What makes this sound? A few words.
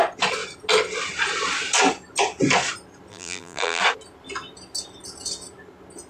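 containers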